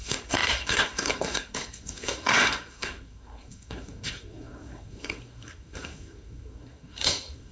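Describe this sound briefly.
A deck of oracle cards being shuffled by hand.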